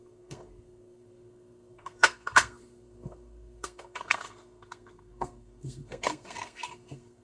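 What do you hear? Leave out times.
Scattered sharp clicks and knocks of AAA batteries being pushed into a plastic calculator battery compartment, and small objects being handled on the table.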